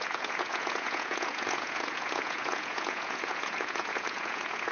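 Large audience clapping steadily, applause that rises just before and holds at an even level.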